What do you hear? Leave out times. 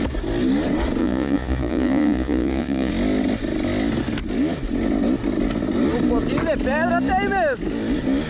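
Enduro dirt bike engine, heard from the rider's own bike, revving up and down continuously as the throttle is worked on a rough trail.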